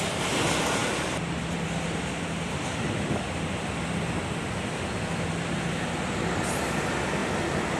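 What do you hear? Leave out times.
Engines of airport buses and ground-service vehicles running, with passing vehicle noise. The mix shifts abruptly several times.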